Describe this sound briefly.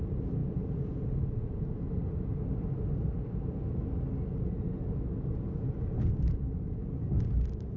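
A car travelling at a steady speed on a highway makes a steady low rumble of tyre and engine noise.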